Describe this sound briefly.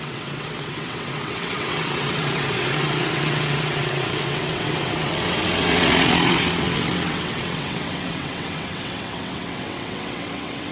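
A motor vehicle passing by.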